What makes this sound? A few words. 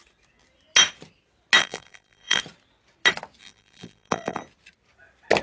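rooster, hammer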